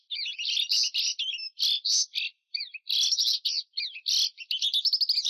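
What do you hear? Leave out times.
White-rumped shama (murai batu) singing.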